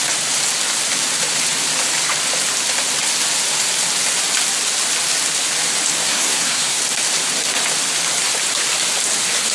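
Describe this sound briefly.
Hail and rain falling steadily: a dense, even hiss with scattered sharp ticks of pellets striking.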